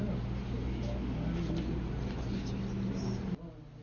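People's voices over a low, steady hum, cutting off abruptly about three and a half seconds in.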